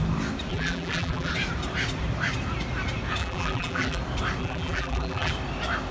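A rapid series of short, harsh animal calls, about two or three a second, keeps going steadily.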